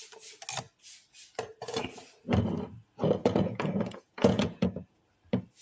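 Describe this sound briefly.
Metal-and-plastic smart-lock housing handled on a wooden tabletop.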